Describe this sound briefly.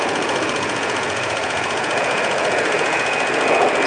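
A formation of five F/A-18 Super Hornet-type jets, each with twin F414 turbofans, passing overhead.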